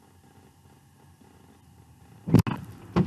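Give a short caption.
Car door being opened.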